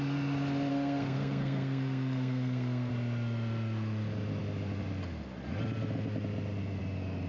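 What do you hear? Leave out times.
Triumph Trident 660's inline three-cylinder engine under way, with a steady rush of wind.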